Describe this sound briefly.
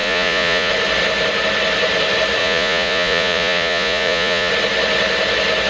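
Cordless Milwaukee drill spinning the shaft of a 12-volt, 350-watt DC motor run as a generator, whirring steadily with a steady high whine. The generator is loaded with heaters and putting out about 25 watts.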